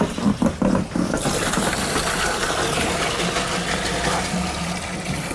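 A few light knocks and clatters. Then, from about one and a half seconds in, a steady hiss of alcohol streaming and splashing into a plastic bucket.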